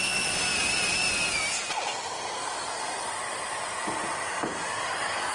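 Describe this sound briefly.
Bosch GKS 18V BITURBO brushless cordless circular saw cutting through an oak board, its motor whining with a slightly wavering pitch under load.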